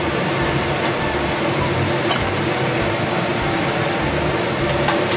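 Steady whir of kitchen ventilation or an extractor fan, with a hum under it. A few light clicks come about a second in and again halfway, and a louder pair near the end.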